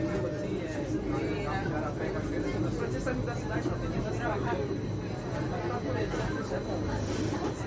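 Passengers chattering inside a car of the Corcovado electric rack railway, over the train's steady low rumble, as the opposite train passes close alongside.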